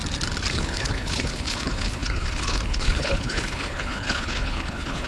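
Wind on the microphone and tyre noise from a bicycle rolling along a paved path: a steady low rumble with faint ticks.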